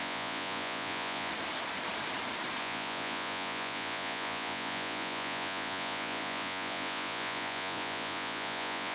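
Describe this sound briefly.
Small waterfall cascading over rock ledges into a shallow pool, a steady rushing and splashing of water.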